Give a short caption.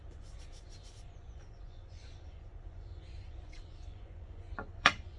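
Brush scrubbing a mesh sneaker in faint, quick strokes.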